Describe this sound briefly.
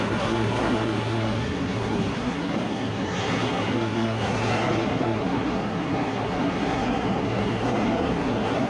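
New York City R160B subway train leaving the station, a steady loud rush of wheels on rail and running gear as it passes and pulls away into the tunnel, with a few sharp clacks over the rail joints.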